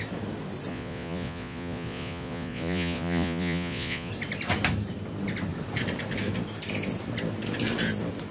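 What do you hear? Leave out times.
Hummingbirds at a feeder giving quick, high, squeaky chips and twittering chatter in irregular bouts.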